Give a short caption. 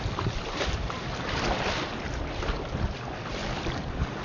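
Sea waves washing and splashing close by, with wind buffeting the microphone.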